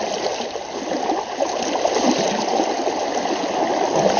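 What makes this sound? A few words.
wading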